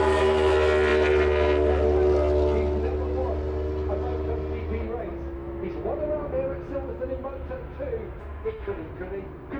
Silverstone Circuit, Towcester, UK - british motorcycle grand prix 2022 ... moto grand prix ...
british motorcycle grand prix 2022 ... moto grand prix qualifying two ... zoom h4n pro integral mics ... on mini tripod ...